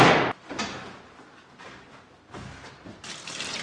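Water from a tap running into the tub of an LG twin-tub washing machine as a steady rush that begins about three seconds in. It follows a sharp click and a brief loud rush right at the start.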